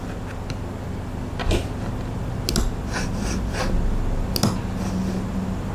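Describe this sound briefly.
Irregular, sparse clicks and taps of a computer keyboard and mouse, a few at a time with pauses between, some in quick pairs. A steady low hum runs under them.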